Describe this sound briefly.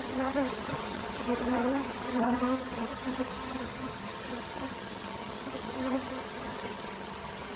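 Honeybee swarm buzzing close up at the rim of a nuc box: a steady, slightly wavering low hum of many wings.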